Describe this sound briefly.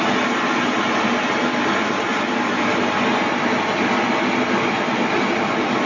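Electric motor-driven centrifugal fire pump running: a loud, steady machine hum with several steady tones.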